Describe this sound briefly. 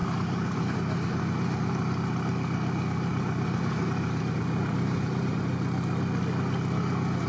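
Off-road 4x4's engine idling steadily in gear with no throttle, the vehicle bogged down in a swamp.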